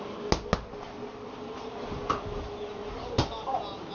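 A few sharp clicks and knocks from handling things, two close together about half a second in and a louder one near the end, over the steady hum of a portable evaporative cooler's fan that fades out a little after three seconds.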